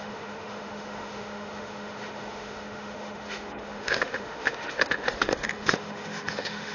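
Camera handling noise: from about three and a half seconds in, a run of rubs, clicks and knocks as the camera is picked up and moved close. Beneath it a steady low hum.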